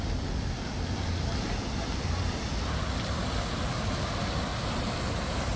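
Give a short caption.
Steady rumble and rushing noise of a moving vehicle, with no distinct events.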